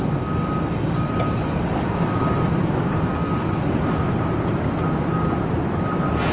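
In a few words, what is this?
backup alarm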